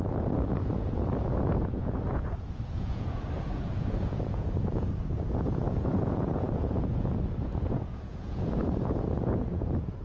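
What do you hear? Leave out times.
Wind buffeting a helmet-mounted camera's microphone while riding downhill at speed, a steady loud rumble. Mixed in is the hiss of edges scraping over packed snow, swelling and fading with the turns.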